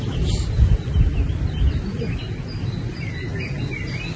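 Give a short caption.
Outdoor ambience of small birds chirping intermittently over a low rumble.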